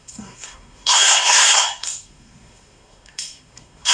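Parkside X12V Performance brushless cordless drill/driver running in two short bursts of about a second each, with a high whine and a sharp click between them. The first-gear selection has not engaged, so the gearbox spins as if in neutral; the owner first suspects the clutch.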